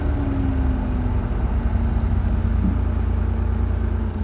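Farm tractor's diesel engine running steadily at low revs, a low rumble with a faint hum slowly dropping in pitch.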